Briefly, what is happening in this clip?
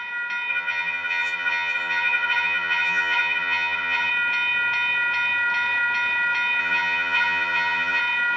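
A grade-crossing warning bell rings steadily and rapidly.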